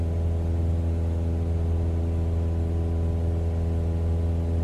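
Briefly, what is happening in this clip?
Propeller plane engine running at a steady, even pitch.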